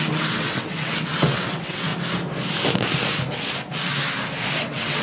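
Whiteboard duster being rubbed over the board to erase writing, a scratchy wiping sound in repeated back-and-forth strokes, about two a second.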